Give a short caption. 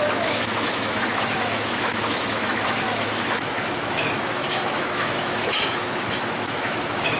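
Filet steak deep-frying in the hot oil of a commercial deep fryer, a steady crackling sizzle of bubbling oil. A few light clicks of steel tongs against the wire fryer basket come through it.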